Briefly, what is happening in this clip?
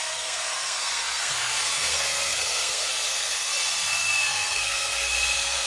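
A small vacuum cleaner's motor runs steadily with a faint high whine while it cleans stains out of car seats.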